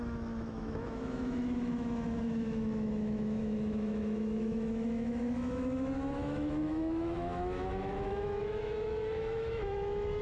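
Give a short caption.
Onboard sound of a 1000 cc racing superbike's engine on a wet track. The engine note rises and falls repeatedly as the bike accelerates and slows through corners, with a couple of sudden steps in pitch at gear changes, over a steady hiss of wind and spray.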